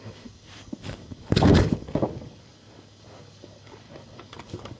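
A heavy wooden thunk about one and a half seconds in, with a few lighter knocks and taps around it: framing lumber being handled and set against the deck joists while flat blocking is fitted.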